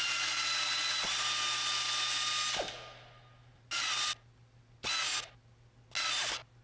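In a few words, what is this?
tapping arm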